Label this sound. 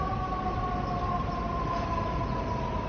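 siren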